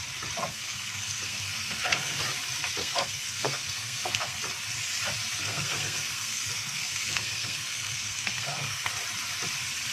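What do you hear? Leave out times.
Sliced shallots, garlic and chilies sizzling in hot oil in a non-stick wok with a steady hiss, stirred with a wooden spatula that scrapes and taps against the pan at irregular moments.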